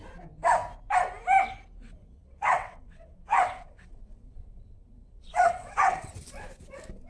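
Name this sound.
dog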